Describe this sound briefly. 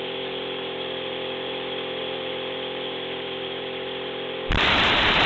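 Vacuum pump motor running steadily with an even hum.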